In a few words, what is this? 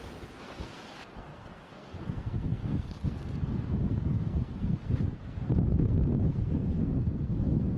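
wind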